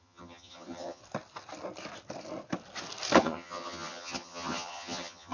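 Molded paper-pulp packaging insert and cardboard box being handled and pulled apart: irregular rustling, scraping and crinkling. There is a louder crunch about three seconds in and a sharp click near the end.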